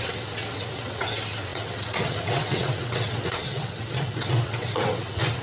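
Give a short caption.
Steel spoon stirring grated white gourd as it fries in ghee in a steel kadhai, with irregular scrapes and clicks against the pan over a steady sizzle, while a coconut is grated by hand alongside. The gourd is being roasted in the ghee to drive out its water. A low steady hum sits underneath.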